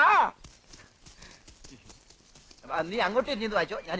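A voice making loud wavering calls, pitch sweeping up and down, just after the start and again from about three seconds in, with faint clicking in the quieter stretch between.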